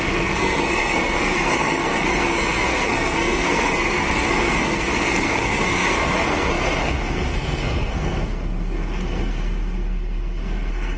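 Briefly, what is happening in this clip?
F/A-18 fighter jet engines run up to full power for a catapult launch.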